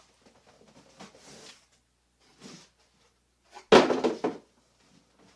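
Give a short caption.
Cardboard packaging rustling and being handled.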